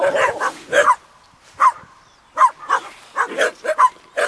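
Dog barking: a quick run of sharp barks at first, then single barks every half second to a second.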